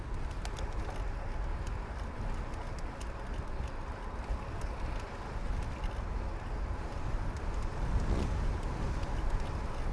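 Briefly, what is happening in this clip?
Wind rumbling on the microphone of a moving bicycle, with road traffic noise.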